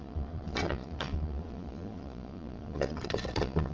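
Hand tools clinking and knocking against a wooden tabletop as they are handled: two sharp clicks about a second in, then a quick cluster of clinks about three seconds in.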